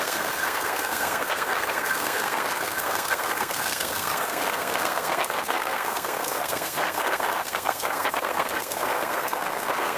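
Wind rushing over the microphone and water hissing off the hulls of a Hobie catamaran sailing at over 30 mph, with a steady high whistle that stops about three and a half seconds in.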